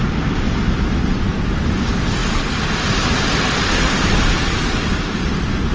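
Wind rumbling on the microphone over small waves washing onto a sandy beach, a steady, even noise.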